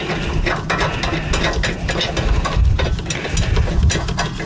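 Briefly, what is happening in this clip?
Ratchet wrench clicking in quick, irregular runs as a front brake caliper bolt is backed out.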